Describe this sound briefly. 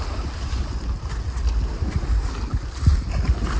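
Wind buffeting the microphone: a gusting low rumble that rises and falls throughout.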